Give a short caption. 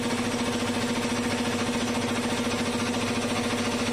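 A freshly serviced 3 HP belt-driven reciprocating air compressor running steadily under load, pumping up its tank before the pressure switch cuts it out. A loud, even mechanical hum with no change through the whole stretch.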